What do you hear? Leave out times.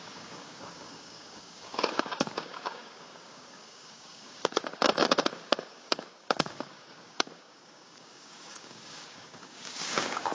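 Aerial fireworks bursting.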